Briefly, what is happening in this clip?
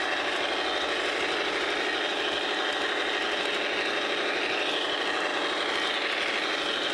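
HO scale model train running, its small electric motor and gears making a steady mechanical whirr, heard close up from a camera riding on the train.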